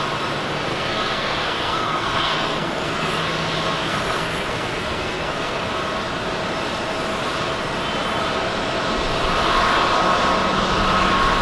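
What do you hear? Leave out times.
Boeing 737-800's CFM56 jet engines whining through the landing rollout: a steady rumble with several held high tones.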